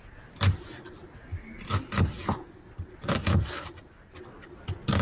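Kitchen knife dicing an onion on a plastic cutting board: several sharp knocks of the blade against the board, spaced irregularly, some in quick pairs.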